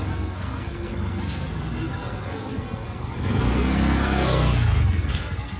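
A motor scooter's small engine passing close by: it swells about three and a half seconds in, peaks, then drops away about five seconds in. Low traffic hum runs underneath.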